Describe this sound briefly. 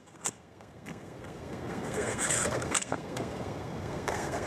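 Steel BOA lace cable being pulled out through a snowboard boot's plastic lace guides.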